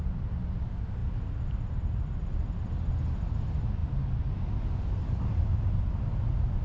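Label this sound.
background noise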